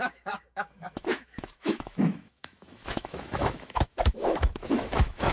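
A quick series of short slaps and thumps, spaced out at first and then coming faster and louder after about three seconds.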